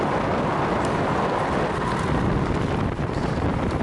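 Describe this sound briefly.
Steady rush of wind on the microphone of a camera riding on a road bicycle at race speed.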